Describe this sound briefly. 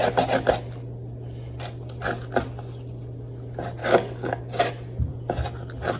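A knife scraping and rasping against a fish on a wooden cutting board.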